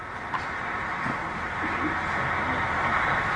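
Steady rushing drone of a light aircraft in flight, a Cessna 152 Aerobat entering a spin, growing gradually louder. It is heard from the soundtrack of old TV footage played back over a speaker.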